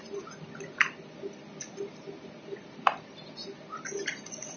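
Paper and cardboard packaging being handled: a paper wrapper and folded leaflets rustle and crinkle, and the cardboard box gives light clicks, in scattered short bursts.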